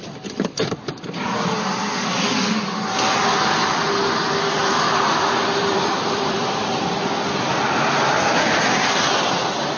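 Road and wind noise inside a moving car on a wet highway: a steady rush with tyres hissing on the wet pavement and a faint steady hum. It sets in about one and a half seconds in after a few sharp knocks and swells briefly near the end.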